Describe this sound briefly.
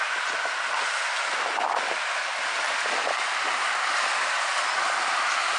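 Outdoor ambience of a steady rushing hiss from wind and rustling leaves.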